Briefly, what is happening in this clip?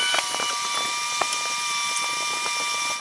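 MakerBot Replicator 2 3D printer running: its stepper motors whine in several steady high tones, with light ticking as the print head moves.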